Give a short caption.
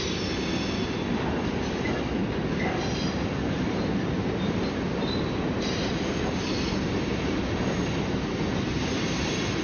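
Freight cars rolling past on curved track: a steady rumble of steel wheels on rail.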